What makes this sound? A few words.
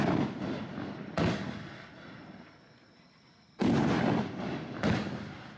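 fireworks cake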